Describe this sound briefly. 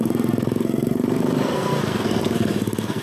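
Small motorcycle engine running past on a dirt track.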